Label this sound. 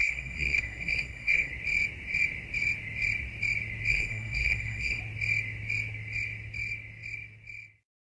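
cricket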